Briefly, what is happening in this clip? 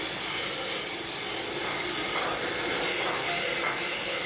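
Spinning wire wheel brush on a bench-mounted machine, scraping against a sheet-metal timbale bell pressed to it by hand.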